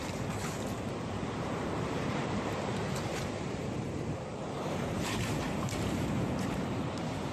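Surf washing on the shore, with wind buffeting the microphone, and a couple of brief crackles about three and five seconds in.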